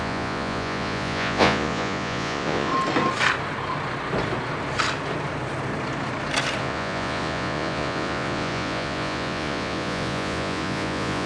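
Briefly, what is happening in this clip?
New Holland backhoe loader's diesel engine running steadily while working.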